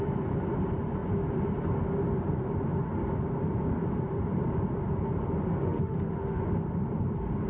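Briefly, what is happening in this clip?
Honda e electric car driving, heard from beside its rear-mounted electric motor.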